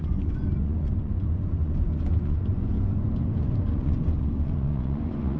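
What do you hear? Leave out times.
BMW 330d Touring's three-litre straight-six diesel engine and road noise heard inside the cabin while it is driven hard on a race track.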